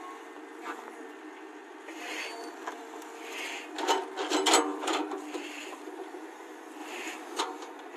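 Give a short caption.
Tracked hydraulic excavator's diesel engine running steadily under digging load while the steel bucket scrapes through earth and rock.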